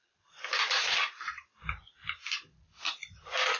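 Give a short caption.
A TOZ double-barrelled hammer shotgun being lifted off its rest and handled in gloved hands: a series of soft knocks, clicks and rustles of wood and metal.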